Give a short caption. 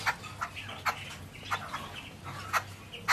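Caged birds calling, a quick irregular string of short, sharp chirps and chattering calls, with a steady low hum underneath.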